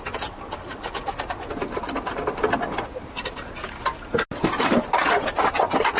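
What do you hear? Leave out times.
Rapid metallic clicks and rattles of hand tools working on an air-cooled VW Beetle engine's painted sheet-metal tinware, in two dense bursts.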